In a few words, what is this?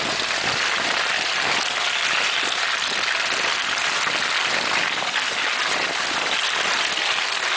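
off-road vehicle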